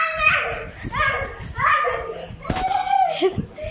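Children shrieking and shouting excitedly at play, a string of short high cries that each fall in pitch, with a few low thuds of movement near the end.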